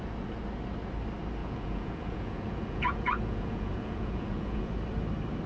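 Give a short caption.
Steady low rumble of a car's cabin.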